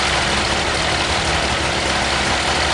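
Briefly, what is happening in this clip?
Simonini Victor 100 hp two-stroke aircraft engine of an amphibious microlight trike, running its pusher propeller while the trike taxis.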